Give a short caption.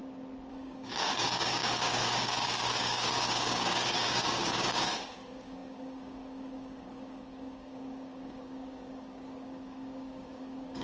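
Electric arc welding on steel.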